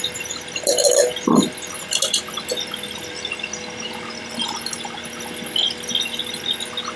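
Light metallic clinks of a piston ring and feeler gauge against a steel cylinder liner as the ring is set low in the bore to measure its end gap. The clinks come in a short cluster about a second in and once more near two and a half seconds, followed by faint handling sounds.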